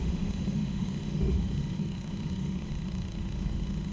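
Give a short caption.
Rail bike's guide wheels rolling along a steel rail.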